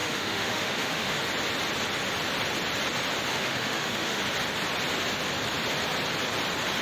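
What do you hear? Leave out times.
Flash-flood torrent of muddy water pouring down a steep rocky channel over boulders: a loud, steady rushing of water.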